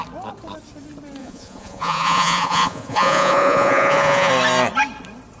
Via 1° Maggio, Bernate VA, Italia - Animali in cascina